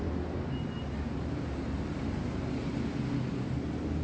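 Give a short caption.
Steady low rumble of a busy rail station concourse, with no clear single event standing out.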